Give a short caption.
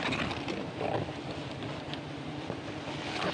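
Steady hum of wild honeybees buzzing around their nest.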